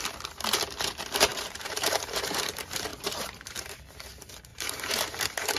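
Newspaper wrapping crinkling and rustling as it is pulled apart and unfolded by hand, in irregular handling noises with a short lull about two-thirds of the way through.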